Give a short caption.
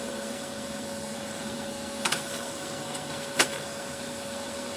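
A big tractor's engine running steadily, heard from inside the cab.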